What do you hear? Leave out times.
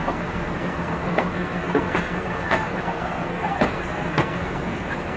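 Diesel-hauled passenger train rolling slowly out of the station, heard from an open carriage window: a steady low hum.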